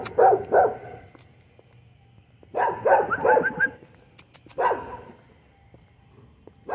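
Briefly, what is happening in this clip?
A dog barking in several short bouts with pauses between.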